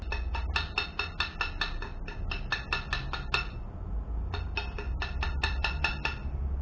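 Rapid light hammer strikes on steel, each one ringing, about four to five half a second in two runs: one of about three seconds, then after a short pause one of about two seconds. A steady low hum runs underneath.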